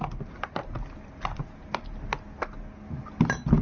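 Raw pork chops being kneaded by hand with seasoning and water in a plastic container: irregular wet smacks and squelches, two or three a second, the loudest right at the start and twice near the end.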